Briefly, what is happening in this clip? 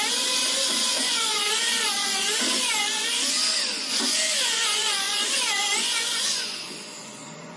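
Small corded rotary tool spinning a wire buff against an aluminium boat hull, cleaning burnt tape residue off a fresh weld. Its high whine wavers up and down in pitch.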